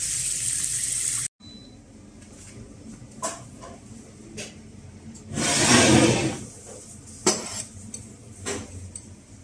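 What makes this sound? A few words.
running water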